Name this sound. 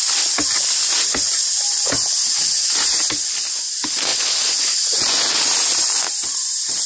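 insects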